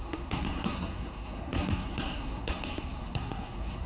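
Chalk writing on a blackboard: a run of sharp taps and short strokes in a few small clusters as characters are written.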